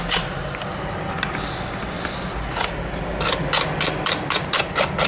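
A toothbrush scrubbing a phone's bare midframe to sweep out leftover glass shards: a series of sharp, scratchy ticks, a few scattered ones at first, then a quicker run in the second half.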